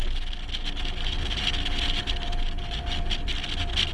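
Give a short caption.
1956 Mercedes-Benz 300 SL's straight-six engine running on the move, its pitch rising and falling with the revs. Heavy wind buffeting on the externally mounted microphone.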